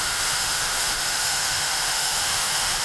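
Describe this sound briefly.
Rolls-Royce Spey low-bypass turbofans of a Hawker Siddeley Nimrod MR2 running on the ground, heard from the intakes: a loud, high-pitched whine over a rumble.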